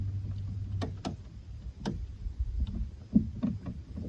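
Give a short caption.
Small boat on calm water.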